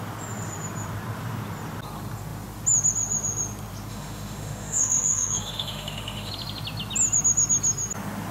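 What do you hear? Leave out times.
Small birds chirping and warbling outdoors: short high chirps and a few warbled phrases, over a steady low hum.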